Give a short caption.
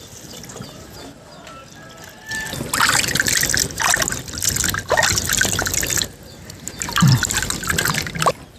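Hands washing chopped offal in water in an aluminium kadai: water splashing and sloshing in bursts, with quieter pauses between.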